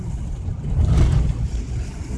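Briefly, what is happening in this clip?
Car driving, heard from inside the cabin: a steady low engine and road rumble that rises and falls.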